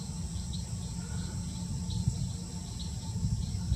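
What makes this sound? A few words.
hawk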